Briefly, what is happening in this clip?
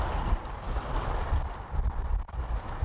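Strong wind buffeting a clip-on lavalier microphone: a loud, gusting low rumble over a rushing hiss.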